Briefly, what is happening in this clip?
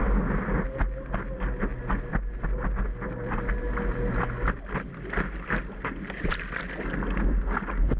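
Whitewater rushing and splashing around a surfboard riding a wave.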